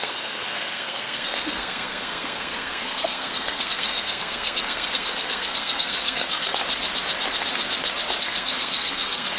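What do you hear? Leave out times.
Strawberry poison dart frog calling.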